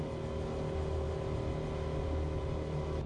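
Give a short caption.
Small outboard motor driving a micro skiff under way.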